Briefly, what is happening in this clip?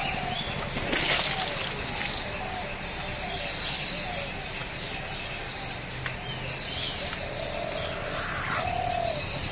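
Birds chirping and calling: many short high notes come and go.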